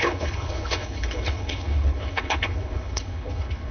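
Scattered light clicks and taps, one every half-second or so, over a steady low rumble; no engine is running.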